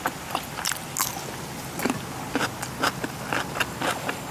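Close-miked bite into a fresh green chili pepper, a sharp crunch about a second in, followed by steady chewing sounds about twice a second.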